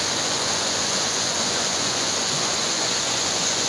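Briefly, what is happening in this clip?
Shallow river rapids: fast water running over rocks in a steady, unbroken rush.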